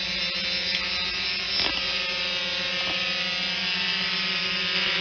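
FIMI X8 2020 quadcopter's propellers buzzing steadily as it hovers just after take-off, with a light click about one and a half seconds in.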